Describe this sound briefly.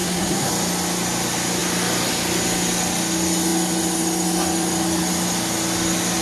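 Carpet-cleaning extractor running steadily as its floor wand is worked over carpet: a constant suction hiss with a steady motor hum underneath.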